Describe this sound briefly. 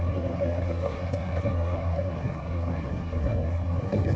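Inside a JR West 225 series 5100 subseries electric multiple unit motor car with Toshiba IGBT traction drive, running on the line: a continuous low rumble of wheels on rail with a steady tone and a few short clicks.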